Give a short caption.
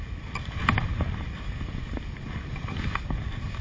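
Skis running downhill over snow with a steady hiss and scrape, under a low rumble of wind on the body-worn action camera's microphone. Scattered sharp knocks and clatters come through the descent.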